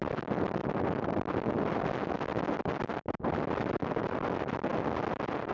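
Wind blowing across the camera's microphone: loud, steady noise that cuts out briefly about three seconds in.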